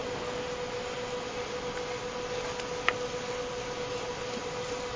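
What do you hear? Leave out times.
A metal ladle working sauce over skewered fish cakes in a steel tray: scattered sharp clinks and taps.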